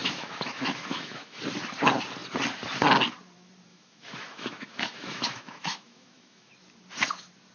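A chihuahua playing rough on a bed: play growls and scuffling on the bedding for about three seconds, then a few short scattered sounds and one sharp louder one about seven seconds in.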